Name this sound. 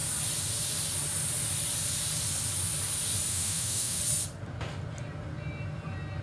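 hiss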